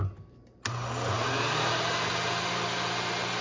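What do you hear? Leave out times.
Countertop blender with a glass jar blending coffee.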